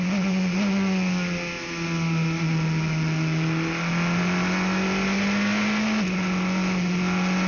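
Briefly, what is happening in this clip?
Onboard sound of the Praga R1T prototype race car's turbocharged engine at racing speed.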